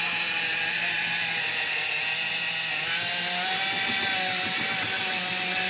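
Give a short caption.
One Touch battery-powered automatic can opener running on a can.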